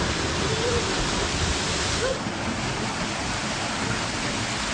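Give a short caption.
Waterfall pouring into a rocky pool: a steady, even rush of falling water.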